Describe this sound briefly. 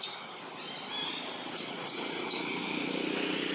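Outdoor ambience.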